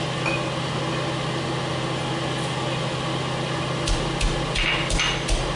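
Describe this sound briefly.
Stone pestle pounding fresh lemongrass and aromatics in a granite mortar.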